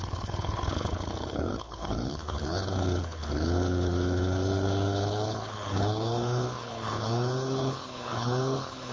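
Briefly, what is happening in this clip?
Honda Dio 50 cc two-stroke scooter engine running with the variator cover off, the belt and variator exposed.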